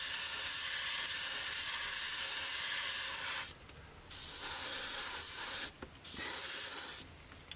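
Gravity-feed airbrush spraying thinned paint: a steady hiss in three runs of one to four seconds, cut off briefly each time the trigger is let go.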